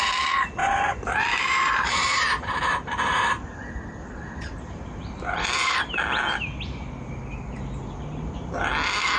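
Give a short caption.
Laughing kookaburra calling.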